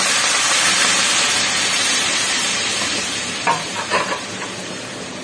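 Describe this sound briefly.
Fried vegetables and oil in an aluminium pot sizzling as water is poured in. The hiss fades steadily as the water cools the pan.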